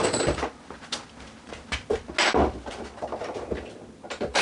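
Mostly quiet room tone with a few faint clicks and one short knock about two and a half seconds in; a louder sound begins right at the end.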